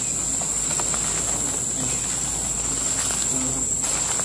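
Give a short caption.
Steady, high-pitched chorus of insects, an unbroken buzz with no pauses, with a few soft footsteps in grass under it.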